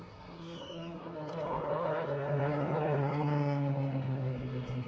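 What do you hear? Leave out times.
Propeller aerobatic planes flying over in formation, their engines a steady droning hum.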